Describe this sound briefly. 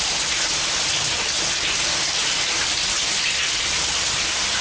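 Shower spray running steadily onto a bathtub as a steady hiss of falling water.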